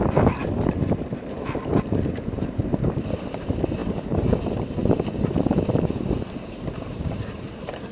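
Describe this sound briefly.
Wind buffeting an action camera's microphone mounted on a moving bicycle, over a low road rumble with scattered clicks and rattles from the bike.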